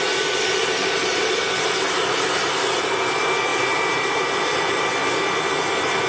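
Jakadofsky Pro Turbine, the small gas turbine powering a large radio-controlled EC-135 scale model helicopter, running steadily with a loud whine over a rushing noise; a higher whistle grows stronger about halfway through.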